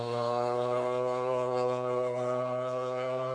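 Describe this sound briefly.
Gasoline engine of a radio-control aerobatic model airplane running in flight.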